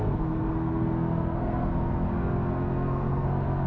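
C8 Corvette's stock 6.2-litre V8, its twin turbos removed, pulling hard under acceleration, heard from inside the cabin. The engine note drops slightly shortly after the start, then climbs slowly and steadily.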